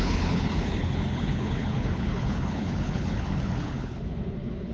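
A car driving past close by and pulling away, its engine and tyre noise fading over a few seconds.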